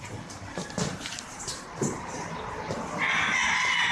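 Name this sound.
squeaky toy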